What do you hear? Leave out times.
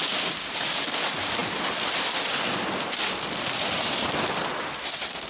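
Footsteps crunching over a shingle beach of rounded pebbles, with small waves breaking and washing over the stones at the water's edge.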